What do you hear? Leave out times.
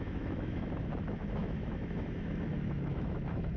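2015 Polaris Ace 570 SP's single-cylinder engine running under way, revs rising and falling.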